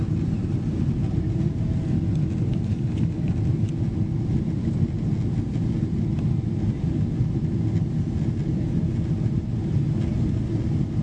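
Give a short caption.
Boeing 777-200LR's GE90 turbofan engines running at high power during the climb just after takeoff, heard inside the cabin as a loud, steady low roar.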